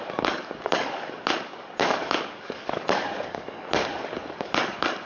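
Consumer firework battery firing: a rapid series of sharp bangs, about two a second, each followed by a short echo.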